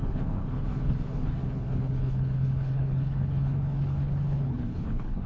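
First-generation Dodge truck's 12-valve Cummins diesel heard from inside the cab, running steadily under load on a steep climb. The engine note changes about five seconds in. A thin high whistle dips in pitch near the end and starts to rise again.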